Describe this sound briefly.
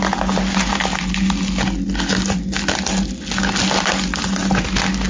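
Packaging crinkling and rustling in the hands as it is unwrapped to get at the cards inside, with many small irregular crackles.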